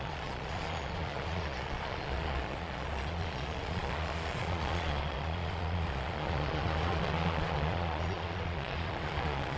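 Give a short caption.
Freight train cars rolling past with a steady rumble of wheels on rail, slowly growing louder.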